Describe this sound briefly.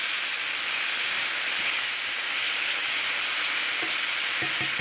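White beans, cherry tomatoes and green chili frying in a cast iron pan: a steady sizzle, with a wooden spoon stirring through them.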